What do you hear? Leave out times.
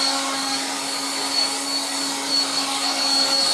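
1960s Dateline DLMD hairdryer running: its blower fan gives a steady rush of air with a low hum and a thin high whine.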